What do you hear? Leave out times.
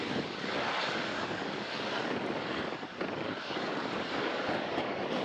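A CASA CN-235's twin turboprop engines and propellers running on the landing roll after touchdown.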